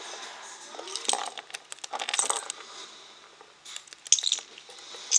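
Budgerigar bathing in a shallow dish of water, splashing in several short irregular bursts with drips and light clinks, the loudest right at the end.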